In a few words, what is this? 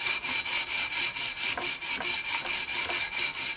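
sandpaper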